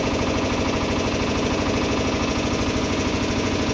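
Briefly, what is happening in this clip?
Engine of a long wooden river boat running steadily under way, with a rapid, even beat and no change in speed.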